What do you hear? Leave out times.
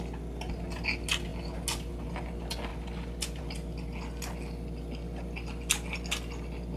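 Close-up eating sounds of a bowl of instant noodle soup with vegetables: scattered wet clicks and smacks of chewing over a steady low hum.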